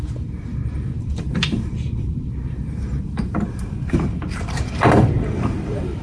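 A single loud thunk about five seconds in, with a few faint knocks and clicks before it, over a steady low hum of the ship's cabin.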